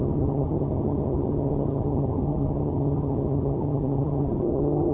Sound effects > Vehicles
A train horn in the distance.